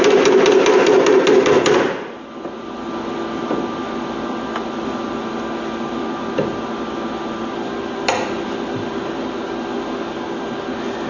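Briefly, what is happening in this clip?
MIG welder putting spot welds into a steel repair panel.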